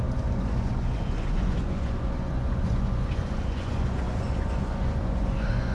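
Steady low drone of a car ferry's diesel engines, with wind buffeting the microphone.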